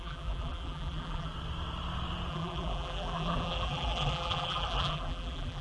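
Distant drag-racing car engine at the far end of the strip, growing louder and then cutting off sharply about four and a half seconds in. A steady high-pitched drone runs underneath.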